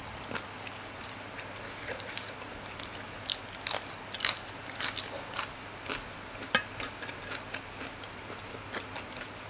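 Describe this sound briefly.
Close-miked chewing and biting of blood cockles and crisp fresh greens, with sharp crunches and clicks coming irregularly throughout over a steady low hum.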